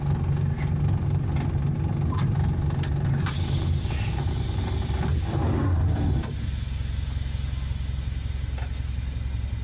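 Miniature railway locomotive's engine idling with a steady low hum while the train stands at the platform. It swells louder for about a second between five and six and a half seconds in, then settles back to a quieter idle, with a few sharp clicks in the first half.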